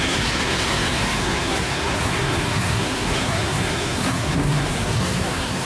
cars driving on wet suburban street with ambience.